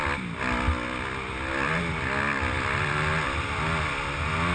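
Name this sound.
motorcycle engine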